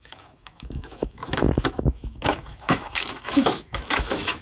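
Clear plastic doll packaging crinkling and tearing as it is handled and pulled open, in a quick string of short crackles starting about a second in.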